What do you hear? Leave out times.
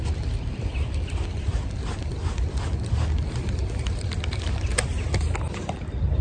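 Creek water running over riffles as a steady low rumble with a faint hiss.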